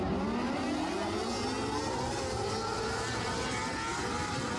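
A field of 600cc micro sprint cars accelerating together at the start of a heat race, several engines revving up at once and rising in pitch over the first few seconds, then running on at speed.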